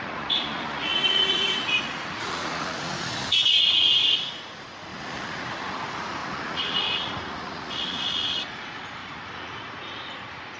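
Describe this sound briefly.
Busy city road traffic: engines and tyres passing in a steady wash of noise. Vehicle horns honk repeatedly over it.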